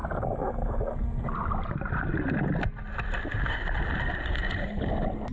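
Muffled underwater rushing and gurgling of water around a camera moving along the seabed, with a sharp knock about two and a half seconds in.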